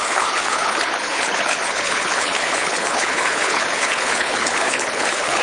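A large audience clapping steadily.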